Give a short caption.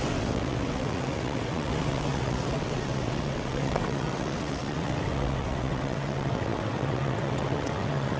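City street traffic on rain-wet pavement: a steady hiss of tyres on the wet road over a low engine hum, swelling a few times as vehicles pass.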